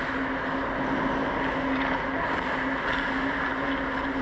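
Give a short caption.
Ice hockey play: skates scraping on ice over a constant rushing noise.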